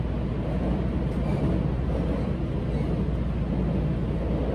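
JR Central 313 series electric train running at speed across a river bridge, heard inside the passenger car: a loud, steady rumble of wheels and running gear.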